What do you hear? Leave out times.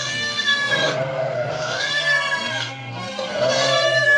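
A flock of sheep bleating.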